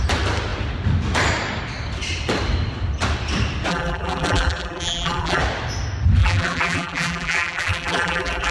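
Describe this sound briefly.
A squash rally.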